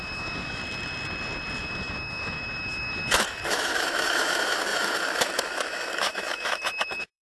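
Onboard camera audio of an RC FPV wing flying low: wind rush with a steady high whine. About three seconds in, a hard thud as it touches down, then scraping and rattling as it skids across gravel, until the sound cuts off abruptly.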